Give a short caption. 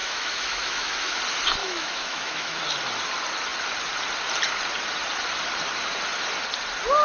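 Steady rush of a rocky stream running fast over stones.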